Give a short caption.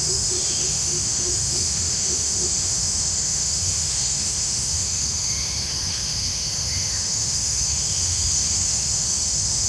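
Steady, unbroken high-pitched drone of an insect chorus, with a low rumble underneath.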